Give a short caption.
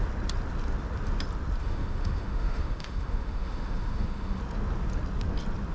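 Road traffic heard from a moving bicycle: cars passing over a steady low rumble.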